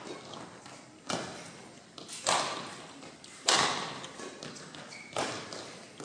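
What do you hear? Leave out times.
Badminton rally.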